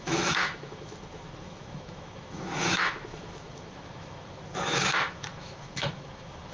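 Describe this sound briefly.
Chef's knife slicing through a raw daikon radish on a cutting board.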